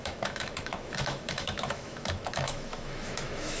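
Computer keyboard typing: a quick run of keystrokes that stops about two and a half seconds in.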